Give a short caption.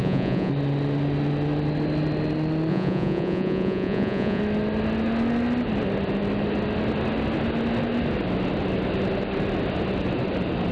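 Motorcycle engine recorded on the bike itself while riding a winding road. Its pitch climbs under acceleration and drops away several times as the rider shifts and slows for bends, over a steady rush of wind noise.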